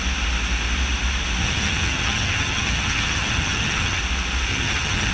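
Steady rush of wind and engine noise on a camera mounted on a military drone's wing in flight, with a heavy low rumble.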